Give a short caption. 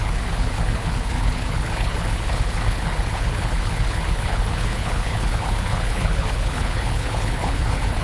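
Diesel engine of heavy earthmoving machinery running, its pitch rising and falling as the throttle changes.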